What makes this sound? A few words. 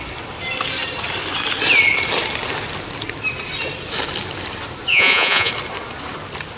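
leaf rustling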